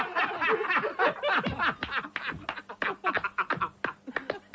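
People laughing hard in rapid bursts of chuckling, easing off in the second half.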